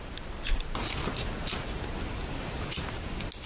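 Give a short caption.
Hands working in a pile of dry tinder and kindling: a quick run of small clicks, crackles and scrapes.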